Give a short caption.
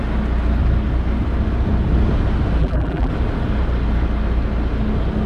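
Fishing boat's engine running steadily at sea, a constant low hum with an even rushing noise over it.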